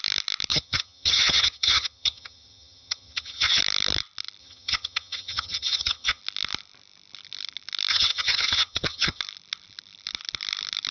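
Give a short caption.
Harsh crackling, scraping noise in irregular bursts with sharp clicks, mostly high-pitched and without any tune.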